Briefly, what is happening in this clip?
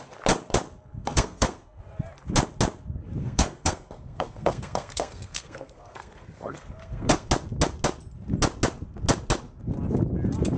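Rapid pistol fire: dozens of shots, mostly in quick pairs, in strings with short pauses between them.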